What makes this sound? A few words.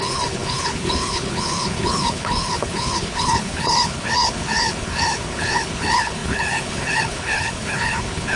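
coyote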